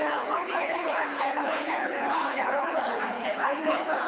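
Many voices at once, mostly women's, overlapping steadily in a large room.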